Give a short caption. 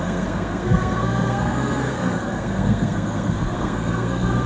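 Kubota M6040SU tractor's four-cylinder diesel engine running under load while its rear rotary tiller churns wet paddy mud, with many short knocks in the mix.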